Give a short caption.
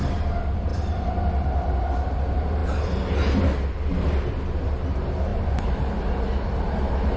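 BART rapid-transit train heard from inside the car while running at speed.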